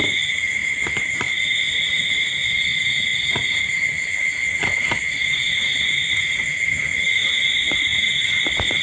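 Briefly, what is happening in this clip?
Insects trilling steadily at several pitches at once.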